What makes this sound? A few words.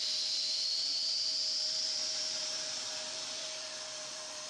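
balloon pump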